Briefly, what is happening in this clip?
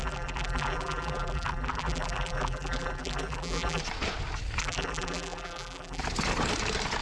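Mountain bike descending a dirt trail at speed: steady wind rumble on the microphone over the tyres rolling on dirt, with the bike rattling and thudding over bumps and roots.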